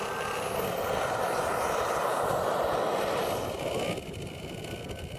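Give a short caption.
Radio-controlled model aircraft running: a steady rushing roar with a high, thin jet whine that slowly falls in pitch, while engine notes rise and fall as planes move.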